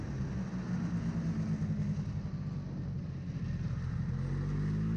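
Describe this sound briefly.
Yamaha Bravo snowmobile's single-cylinder two-stroke engine under way.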